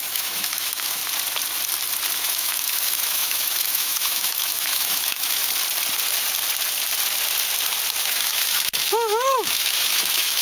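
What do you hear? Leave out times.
Small hail pelting the pavement and car in a steady, dense patter of many tiny ticks.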